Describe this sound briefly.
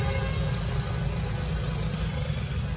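Dense city street traffic, mostly motorcycles and cars running, a loud steady rumble.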